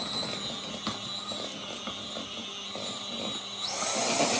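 Electric hand mixer running steadily, its beaters whisking all-in-one sponge cake batter of margarine, flour, sugar and eggs in a mixing bowl; about four seconds in it gets louder and harsher.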